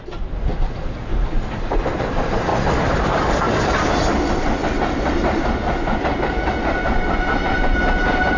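Steam train, BR Standard Class 2 locomotive 78018 with its coaches, passing close by: a loud rushing running noise with the wheels clicking over the rail joints, loudest about three and a half seconds in as the engine goes past. Faint steady pitched tones start to come in near the end.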